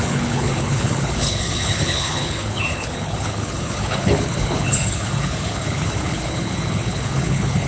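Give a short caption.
Steady mechanical background hum.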